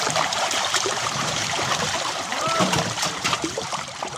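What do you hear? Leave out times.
Water trickling and splashing, with many small splashes and drips scattered through a steady wash of running water.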